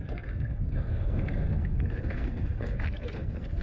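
Orange mountain bike ridden fast down a muddy, rutted trail. A steady low rumble of wind buffeting the camera microphone and tyres on dirt, with scattered clicks and rattles from the bike over the bumps.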